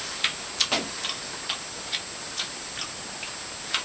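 A series of light, faint clicks, a little over two a second, with no speech.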